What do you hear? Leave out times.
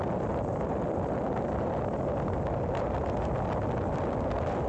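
Motorbike engine running steadily while riding, under heavy wind rumble on the microphone.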